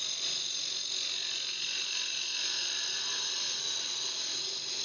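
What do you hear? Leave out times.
Wood lathe running with a steady motor hum while a turning tool cuts the spinning wood, making a loud hiss in long passes.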